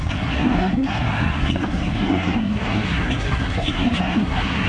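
Wind buffeting the microphone in a steady low rumble over splashing water, aboard a small rowing boat crossing choppy lake waves.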